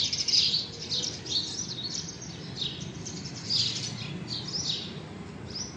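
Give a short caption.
Birds chirping.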